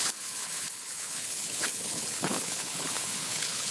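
Hail falling heavily on wet tarmac and parked cars: a dense, steady hiss.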